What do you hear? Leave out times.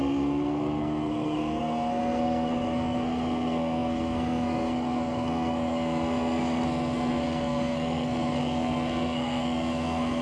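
Boat outboard motor throttling up.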